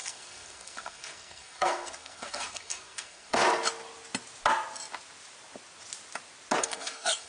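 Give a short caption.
Cooking sounds from a steel tray, a wok and a cleaver.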